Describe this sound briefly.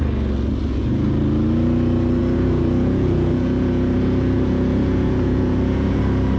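Can-Am Outlander 850XT ATV's V-twin engine running under load while riding, its pitch dipping and climbing again several times as the throttle changes.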